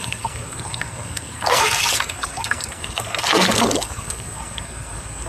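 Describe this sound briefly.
Shallow creek water trickling, with several short splashes as a boxer dog and a man shift about while wading in it.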